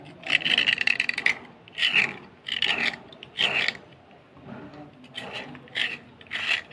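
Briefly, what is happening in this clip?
A metal blade scraping a slate pencil in quick, short strokes, each one a crisp, gritty scrape as the soft stone shaves off.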